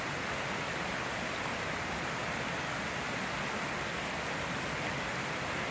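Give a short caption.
Steady rush of water pouring over a low dam spillway and splashing through rocky riffles in the stream below, with no change in level throughout.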